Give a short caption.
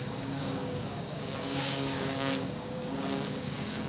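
OXY 2 Pro 215 electric RC helicopter in flight: the steady whine of its Lynx brushless motor and drive with the whir of the 215 mm main rotor, swelling and fading as it moves, with a few brief whooshes of blade noise.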